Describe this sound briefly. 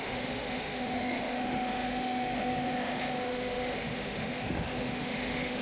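Core veneer patching machine running with a steady hum and a high, wavering whine.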